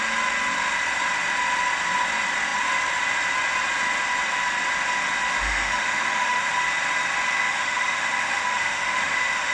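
Bench milling machine's spindle running steadily with an even whine while a drill bit cuts a hole in a brass cylinder end plate. The hole is the tapping hole for a small BA thread.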